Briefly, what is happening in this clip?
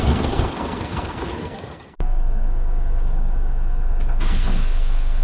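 A coach bus's diesel engine running as the bus creeps in over gravel, growing louder as it draws close and passes. After an abrupt cut the engine idles loud and steady as heard from inside the cab, with a short hiss of air from the air brakes.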